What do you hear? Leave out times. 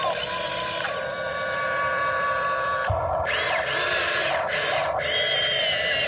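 Huina 1592 RC excavator's small electric gear motors whining as the upper body slews round and the boom and arm move. The pitch shifts and glides as the motors start, stop and change speed.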